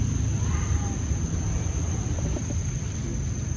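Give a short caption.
Tropical forest ambience: a steady high-pitched insect drone over a low rumble, with a few faint short chirps.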